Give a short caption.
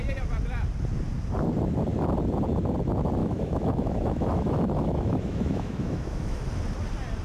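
Wind buffeting the microphone over waves washing against shoreline rocks.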